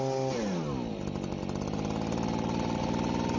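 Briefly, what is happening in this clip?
Stihl handheld leaf blower's two-stroke engine, running on a newly fitted aftermarket carburetor and fuel-system kit. It is held at high speed.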